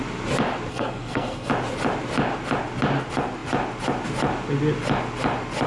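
Kitchen knife slicing a vegetable on a plastic cutting board: steady, even cuts at about three a second.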